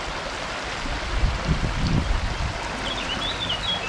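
Water hissing and pattering as a pressurised camping solar shower sprays from its trigger nozzle onto a pebbly riverbank. A small bird chirps several times near the end.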